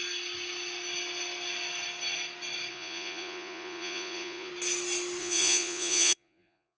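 A power tool's motor running steadily with a constant hum. About four and a half seconds in it is joined by a louder, harsher noise, and then it all cuts off suddenly.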